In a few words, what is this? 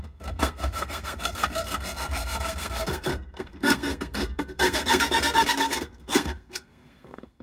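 reciprocating saw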